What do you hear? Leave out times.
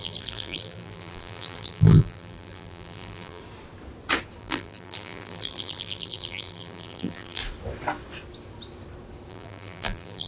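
Knife slicing raw chicken fillet on a wooden cutting board, the blade knocking on the wood now and then.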